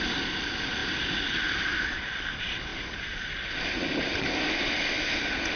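Wind rushing over the microphone during a fast run down a groomed slope, with the steady hiss and scrape of edges sliding on packed snow. A single small click sounds about a third of half a second in.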